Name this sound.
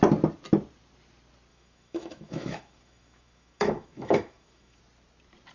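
hammer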